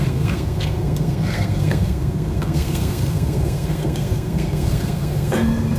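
A spatula stirring and scraping through a thick, bubbling curry in a metal kadai, making irregular short scrapes and clicks over a steady low hum.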